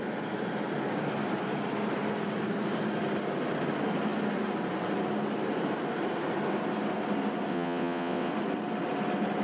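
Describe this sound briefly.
60 kW diesel generator set running steadily at close range: an even, loud engine drone with a faint steady hum over it.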